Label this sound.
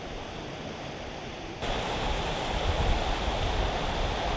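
stream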